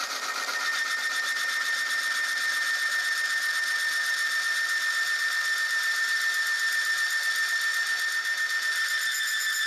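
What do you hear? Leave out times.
Friction-testing machine running a metal sample in GM 5W40 Supreme Plus oil heated to 100°C, squealing loudly and steadily as the loaded contact rubs, metal on metal.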